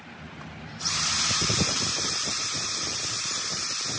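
Hand-held power drill starting suddenly about a second in and running steadily at speed, working a bit into the Suzuki three-cylinder engine head.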